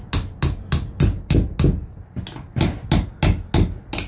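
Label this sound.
hammer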